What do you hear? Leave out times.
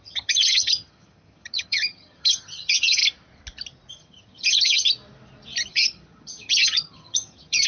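Rosy-faced lovebirds chirping.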